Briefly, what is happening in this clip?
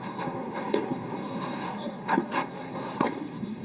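Tennis rally.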